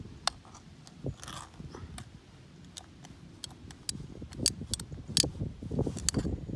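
A ring-pull anchovy tin being opened by hand: a sharp metallic click about half a second in as the ring pull lifts, a short tearing sound as the foil-thin lid peels back, then a run of clicks and knocks near the end as the lid is bent back and the tin is handled on a wooden board.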